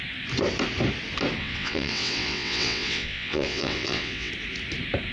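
A few soft knocks and taps as a metal soup can and a felt-tip marker are handled on a wooden tabletop. They come in small clusters: about half a second in, around three and a half seconds in, and near the end.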